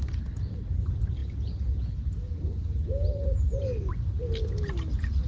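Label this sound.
pigeon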